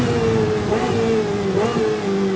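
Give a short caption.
Ferrari 488 Challenge Evo's twin-turbo V8 heard from inside the cockpit at racing speed.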